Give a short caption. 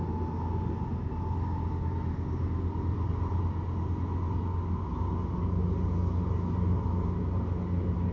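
Commuter train running at speed, heard from inside the carriage.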